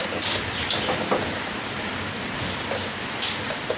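Screwdriver and wire handling at an air conditioner's terminal block: a few small clicks and scrapes over a steady hiss.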